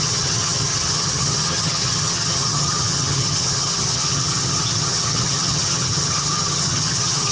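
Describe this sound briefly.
Water running steadily from a bathroom tap into the sink, an even rush with no breaks, over a low steady hum.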